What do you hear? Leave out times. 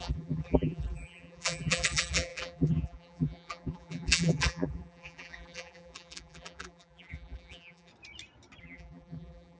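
Scattered metallic clanks and knocks from work at a tire-type well pipe puller.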